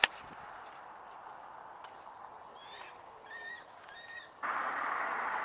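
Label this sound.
outdoor ambience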